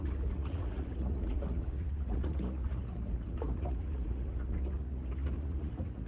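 Wind buffeting an action camera's microphone: a steady low rumble that cuts off suddenly near the end.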